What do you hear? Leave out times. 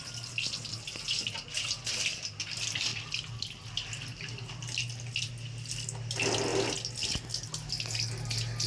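Water splashing and sloshing in a plastic basin as a small dog is scrubbed by hand in soapy water.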